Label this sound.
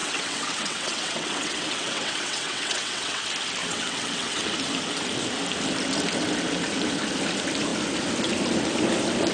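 rain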